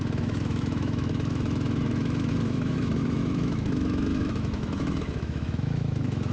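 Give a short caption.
Enduro motorcycle engine running under load on an uphill trail climb, the revs rising and falling with the throttle.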